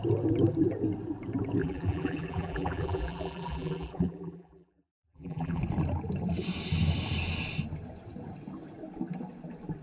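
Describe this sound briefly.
Scuba regulator breathing heard underwater.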